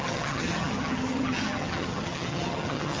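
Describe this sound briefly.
Supermarket aisle ambience picked up by a handheld camera on the move.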